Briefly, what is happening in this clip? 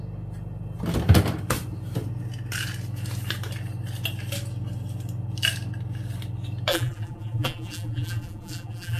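Small clicks, taps and rustles of a cat's medicine being made up by hand, steroid powder being packed into capsules, over a steady low hum.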